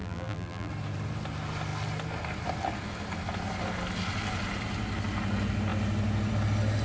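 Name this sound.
thunder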